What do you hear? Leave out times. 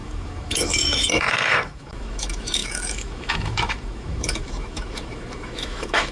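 Small metal parts of an electric iron clinking and tapping as it is reassembled: nuts, washers and terminal pieces handled and fitted onto its steel studs.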